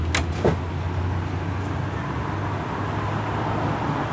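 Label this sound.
traffic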